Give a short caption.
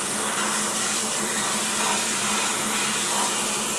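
Steel shot blast cabinet blasting a cast-iron cylinder head with fine stainless steel shot.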